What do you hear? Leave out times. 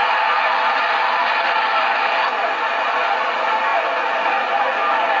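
Boxing-arena crowd noise from an old fight broadcast: a steady roar of many voices, heard thin through a TV speaker.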